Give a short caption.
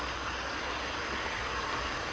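Model train rolling along the track.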